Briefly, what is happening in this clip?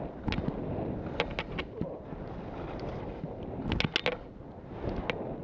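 Skis scraping over rough, soft spring snow and moguls, with wind rushing on the helmet-mounted microphone. Sharp clacks and knocks come in clusters as the skis strike the bumps.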